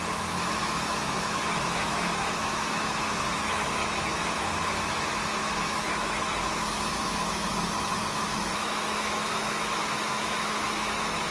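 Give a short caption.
Hot air rework gun blowing steadily, an even rushing hiss with a constant hum under it, as it heats the board to solder a replacement RAM power-supply chip.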